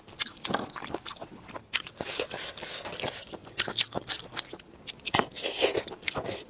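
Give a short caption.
Close-up eating sounds of marrow being sucked out of braised lamb bones, with several hissing slurps and many wet mouth clicks and chewing sounds.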